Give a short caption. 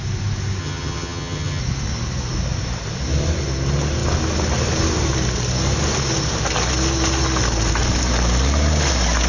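Engines of off-road 4x4s revving up and down as they labour through deep mud, the pitch rising and falling with the throttle.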